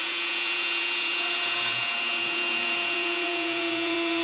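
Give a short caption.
Handheld rotary tool running at high speed, its bit grinding into a plastic interior trim panel to cut an opening. A steady high whine that jumps in pitch and level a few times.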